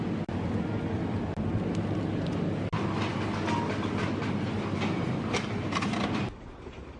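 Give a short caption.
Supermarket self-checkout ambience: a steady store hum, a couple of short scanner beeps and clicks from handling the groceries.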